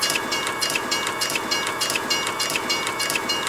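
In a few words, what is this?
train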